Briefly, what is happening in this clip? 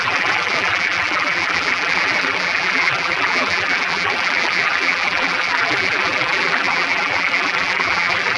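Heavy rain mixed with hail coming down hard in a storm: a steady, even rush that does not let up.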